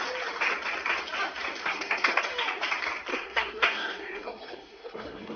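A group of schoolboys clapping by hand, a quick irregular run of claps that thins out and stops about four seconds in, with boys' chatter underneath.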